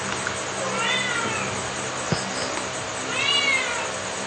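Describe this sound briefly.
A house cat meowing over and over in short rising-and-falling calls, several in quick runs, begging for food at the dinner table.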